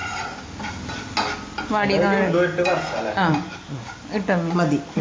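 A steel spoon stirring and scraping onion-and-spice masala in a frying pan, with the masala sizzling as it fries.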